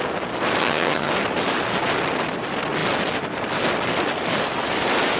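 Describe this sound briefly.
Wind rushing over the microphone, mixed with road and tyre noise from a car driving at highway speed, as a steady loud rush.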